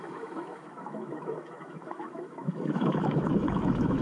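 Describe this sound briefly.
Scuba diver breathing through a regulator underwater.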